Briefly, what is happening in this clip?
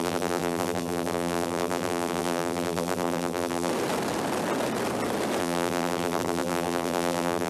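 Motorcycle riding at road speed.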